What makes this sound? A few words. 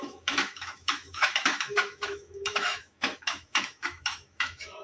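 spoon and pan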